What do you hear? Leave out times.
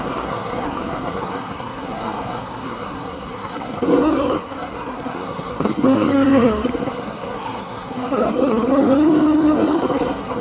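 Enduro motorcycle engine under hard riding on a dirt trail.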